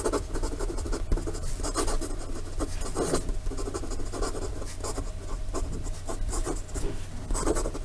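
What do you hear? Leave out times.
Fountain pen with a 14k gold calligraphy No. 8 nib scratching across notebook paper in quick cursive writing: a continuous run of short, irregular strokes.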